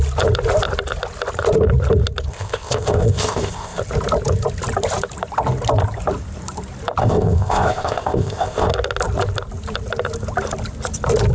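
Choppy sea water slapping and splashing against the hull and outrigger of a small boat in irregular bursts, with wind buffeting the microphone.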